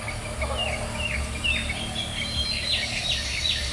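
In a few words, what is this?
birds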